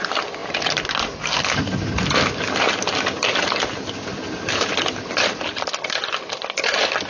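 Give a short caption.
Snail shells clicking and rattling against a metal wok as they are stirred with a wooden spatula while frying in a spice paste, with sizzling. A steady low hum runs underneath.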